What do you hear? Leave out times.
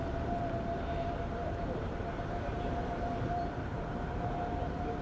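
JF-17 Thunder's single RD-93 turbofan on landing approach with gear down: a steady, loud jet roar carrying a whine that holds its pitch.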